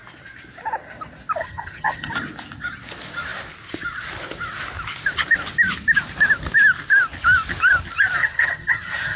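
Boston Terrier puppy whimpering in a string of short, high cries, coming faster and louder about halfway through.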